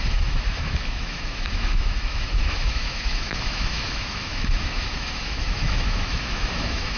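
Wind buffeting the microphone and water rushing past the hull of a Class 40 racing sailboat sailing fast through storm waves, with a burst of spray hiss at the start and a single sharp knock about three seconds in.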